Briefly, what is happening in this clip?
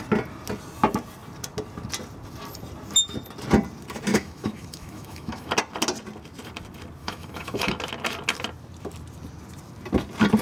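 Irregular clicks, knocks and rustling of hands handling a corrugated plastic wiring loom and fitting a metal mounting plate against a car's underbody.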